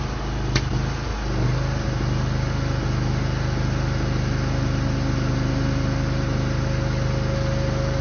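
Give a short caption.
Small engine of a homemade hydraulic mini excavator running steadily, driving its hydraulic pump while the boom and arm move.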